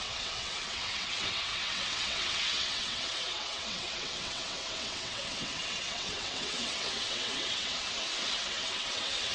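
Small 0-4-0 tank steam locomotive running slowly light engine with a steady loud hiss of escaping steam.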